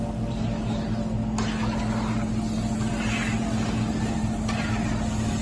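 A steady low mechanical hum, with a slotted metal spoon stirring and sloshing through meat and oily broth in a large aluminium pot.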